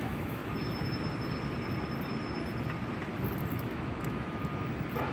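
Steady low rumble of city street noise, with traffic running by.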